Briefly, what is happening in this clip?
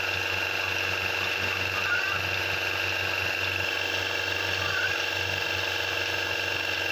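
Electric vacuum pump and motor of a Bereket mobile milking machine running steadily, a constant hum with a fast mechanical rattle.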